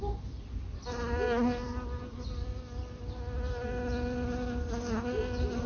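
Honeybees buzzing in flight around a zinnia flower: a steady wingbeat buzz starts about a second in, with a second, lower-pitched buzz coming and going. It is loudest about one and a half seconds in, as a bee passes close.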